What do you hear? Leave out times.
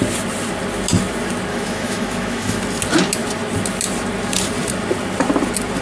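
Irregular small clicks, taps and a brief rustling scrape of hands working motor wires and plastic parts into the opened housing of a DeWalt brushless hammer drill.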